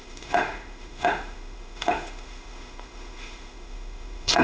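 Kitchen knife cutting through fresh brown mushrooms and knocking on a wooden cutting board: three single cuts about a second apart, then a quick run of two or three cuts near the end.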